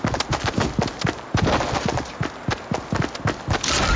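Shopping cart clattering, with a quick, uneven run of knocks and rattles several times a second.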